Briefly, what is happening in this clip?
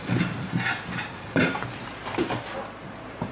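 Kenwood stand mixer being assembled by hand: a few sharp plastic-and-metal clacks and knocks as the attachment is pushed onto the mixer head and the head is lowered onto the stainless steel bowl.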